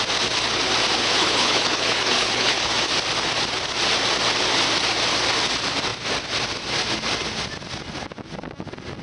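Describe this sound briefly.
Steady drone of a passenger motor ship's engine, with wind noise on the microphone and rushing seawater.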